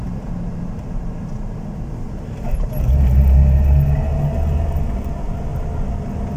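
A car's engine and road rumble heard from inside its cabin while driving slowly in traffic. The low rumble swells for a couple of seconds from about two and a half seconds in, with a faint, slowly rising whine under it.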